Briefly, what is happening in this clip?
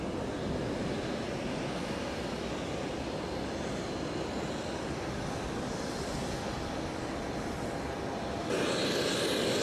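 Jet engines running, heard as a steady rush with a low rumble.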